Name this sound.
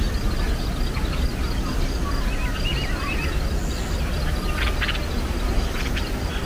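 bird calls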